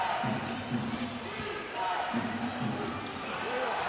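A basketball being dribbled on a hardwood arena floor, with low voices carrying through the hall.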